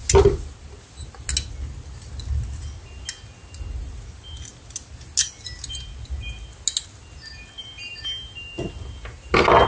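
Small metal reel parts and screws clicking and tapping as they are handled and a screw is started by hand into a fishing reel's frame, with a louder knock about nine and a half seconds in.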